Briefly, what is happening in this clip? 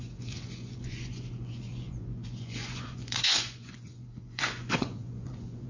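Nylon flashlight holster being handled: a dozen or so short, sharp ripping noises scattered irregularly, with soft rustling between them, over a steady low hum.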